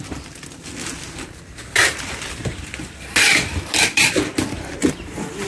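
Handling noise from a plastic-wrapped bird cage: a few short rustles and rubs of plastic and cage parts, the loudest about three seconds in.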